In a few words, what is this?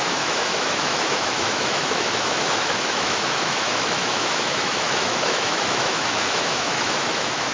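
waterfall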